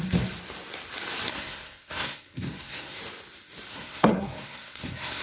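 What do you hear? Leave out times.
Bubble wrap and plastic sheeting crinkling and rustling as they are unwrapped by hand from a laptop, in a run of irregular crackles.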